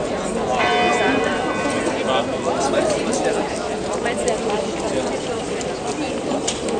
Maastricht, Pays-Bas - Commercial street
A walk in Maastricht. People walking quietly in the very commercial street of Maastricht. Bells ringing on Markt.
Maastricht, Netherlands, 20 October